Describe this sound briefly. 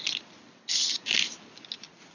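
Polyester fibrefill being pulled apart and stuffed into a small crocheted toy body, pushed in with a crochet hook: faint, scattered short rustles and crackles with long quiet gaps between them.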